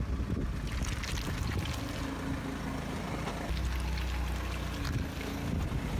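Car engine idling with a steady low hum, stronger about three and a half seconds in, with scattered light clicks and crackles over it.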